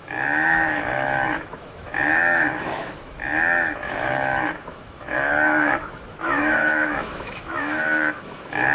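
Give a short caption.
Tamaraw (Mindoro dwarf buffalo) calling.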